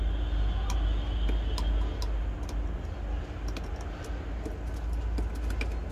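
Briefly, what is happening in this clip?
Budgerigars making irregular sharp clicks and taps, over a steady low rumble.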